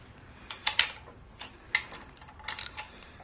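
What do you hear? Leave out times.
Irregular metallic clicks and taps of a hand ratchet and tools on the aluminium front of a BMW M62 V8 engine as its bolts are snugged down lightly.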